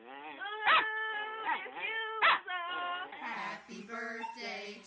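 Small long-haired dog howling: three sharp yelps, about a second apart, each sliding into a drawn-out, wavering howl. Near the end it cuts to a different recording with several overlapping voices.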